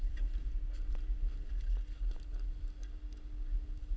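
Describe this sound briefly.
Wind buffeting the microphone of a pole-mounted GoPro, a steady low rumble.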